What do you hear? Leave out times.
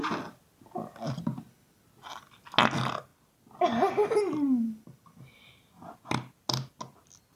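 Yellow slime squelching and letting out wet, fart-like air pops as it is squeezed and pressed by hand, several times, one of them a pitched squelch sliding downward. A few sharp clicks follow as the slime is pushed down into a jar.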